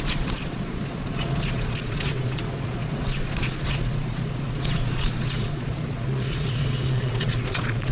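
Spinning reel being cranked to retrieve a lure, giving short clusters of light clicks about every second. There is a single thump near the end.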